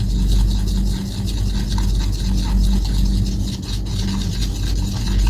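Paintbrush stirring and scrubbing thick acrylic paint in a plastic palette well, a soft continuous brushing and scraping, over a steady low hum.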